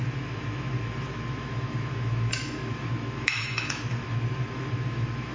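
Metal spoon stirring mung bean soup in an aluminium pot, clinking against the pot's side once about two seconds in and a couple more times about a second later, over a steady low hum.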